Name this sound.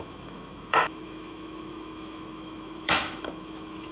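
knife, induction cooktop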